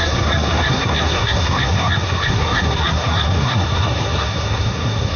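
Seaside ambience: a low steady rush of wind and surf under a bird calling in a fast series of short, sharp notes, about three a second. The calls fade out about four seconds in, and the whole sound fades down near the end.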